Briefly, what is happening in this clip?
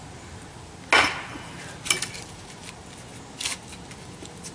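Axe chopping wood: about ten sharp strikes.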